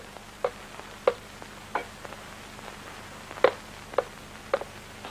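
Footsteps coming down stairs: short knocks about half a second apart, a brief pause, then three louder steps, over a steady low hum.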